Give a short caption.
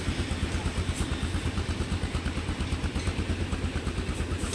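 Bajaj Pulsar 150's single-cylinder engine idling steadily through its muffler, the exhaust note pulsing evenly.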